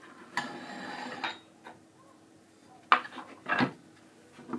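Lava lamp's plastic base and cap being worked off its glass bottle: about a second of rough scraping and rubbing, then a sharp click, a heavier knock and a small knock as the parts come free and are put down on a wooden board.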